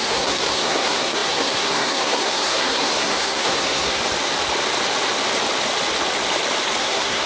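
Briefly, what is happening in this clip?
Rushing water of a flowing river, a steady even rush with no change throughout.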